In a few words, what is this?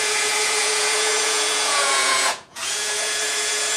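power tools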